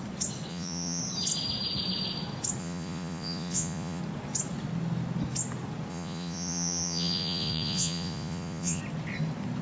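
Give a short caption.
Looped birdsong.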